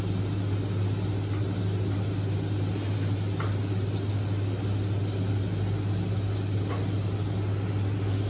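Steady low machine hum, with a few faint clicks and a sharper knock near the end.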